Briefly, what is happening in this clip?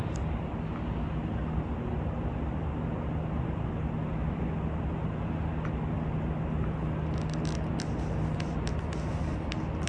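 Steady low rumble with a constant low hum aboard the cruise ship Wonder of the Seas as it sails out of port.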